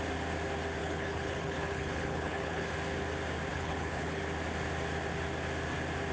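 Steady mechanical drone: a low hum with several held tones under an even hiss, unchanging throughout.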